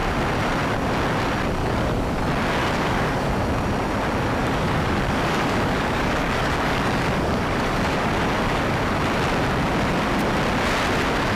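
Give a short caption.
Loud, steady roar of wind and airflow buffeting the microphone of a camera flying high over the sea, with no distinct tones or separate events.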